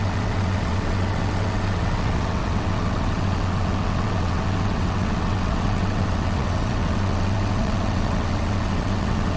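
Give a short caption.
Diesel generator set engine running steadily.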